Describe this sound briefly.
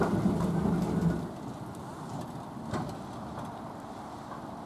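Electric tramcar (Blackpool Vanguard replica 619) running along the track, heard on board as a steady motor hum with wheel noise.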